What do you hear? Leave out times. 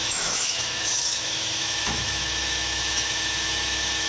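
A machine running steadily with a constant hiss and a steady whine.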